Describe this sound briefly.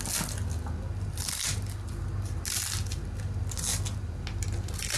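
Crisp, flaky crust of freshly baked potato börek rolls made from baklava phyllo sheets, crackling as a fingertip presses down on them.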